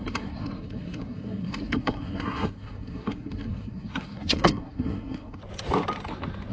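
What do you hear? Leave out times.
Irregular knocks and clatter on a kayak.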